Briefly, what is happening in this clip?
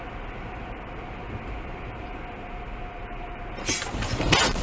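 Car cabin heard from a dashcam: steady road and engine noise.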